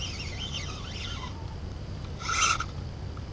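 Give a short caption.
Small birds chirping in repeated clusters of short, high notes, over a steady low rumble.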